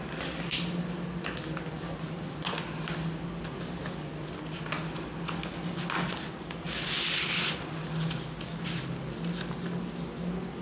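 A sheet of paper being folded by hand on a tabletop: soft rustles and crisp taps as the creases are pressed down, with a longer, louder rustle of the paper about seven seconds in. A faint steady low hum sits underneath.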